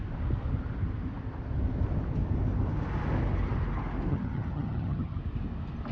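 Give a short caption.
Wind buffeting the microphone in a steady low rumble.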